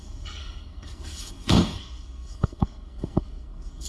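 Porthole door of a front-load washing machine shut with a single sharp thud about two seconds in, followed by a few light clicks.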